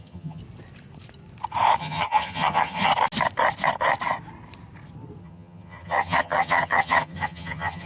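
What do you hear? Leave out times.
Stone muller scraped back and forth on a flat grinding stone (shil-nora), grinding white and black mustard seeds and poppy seeds into paste.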